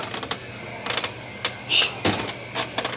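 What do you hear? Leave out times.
Night insects chirring steadily at a high pitch, with scattered knocks and short thuds from someone moving around among gym equipment.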